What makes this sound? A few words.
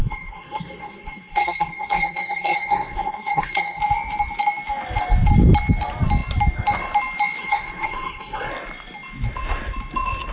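goat bell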